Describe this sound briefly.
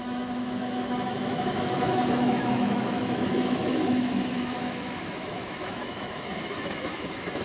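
Electric multiple unit suburban local train passing close by, wheels rumbling on the track under a steady hum.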